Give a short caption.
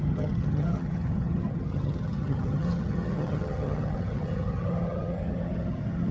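Car engine and road noise heard from inside a moving car, a steady low drone.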